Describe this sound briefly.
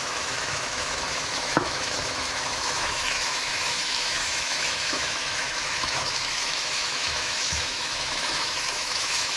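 Chicken hearts and diced vegetables sizzling steadily in a frying pan while being stirred, with a few sharp clicks and knocks scattered through.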